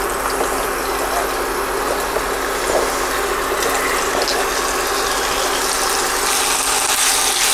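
Diced raw chicken frying in hot olive oil in a frying pan: a steady sizzle that grows louder as more pieces go in. Near the end a few short scrapes of tongs turning the chicken.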